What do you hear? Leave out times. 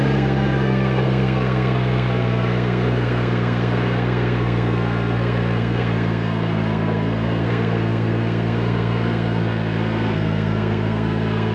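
John Deere 655 compact diesel tractor running steadily as it tows a weighted roller, its engine pitch shifting slightly a couple of times.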